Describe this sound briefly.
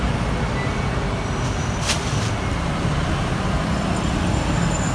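Busy street traffic: a steady low rumble of motorbikes, cars and buses passing.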